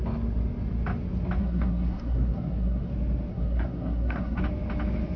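Bus engine running with a steady low rumble and hum, with scattered short clicks and knocks over it.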